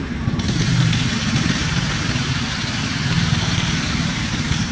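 Steady low engine-like rumble, like a motor idling, with a hiss over it that drops out for about half a second near the start and again near the end.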